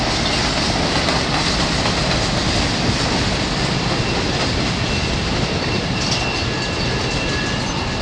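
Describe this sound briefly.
Intermodal freight train's double-stack container and trailer cars rolling past: a steady rumble of steel wheels on rail with some clickety-clack.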